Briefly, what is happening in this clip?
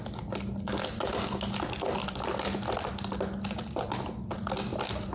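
Plastic blister packaging of a Shopkins 12-pack crinkling and crackling as the small toy figures are popped out of it, in an irregular run of crackles.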